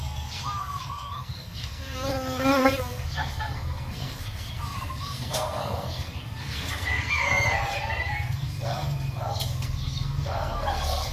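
A rooster crows once, a wavering call about two and a half seconds in, among scattered chicken clucks and other short calls. A steady low rumble runs underneath.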